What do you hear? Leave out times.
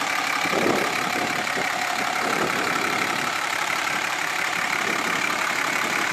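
A 6.7-litre Cummins turbo diesel in a 2007 Dodge Ram 2500 pickup, idling steadily.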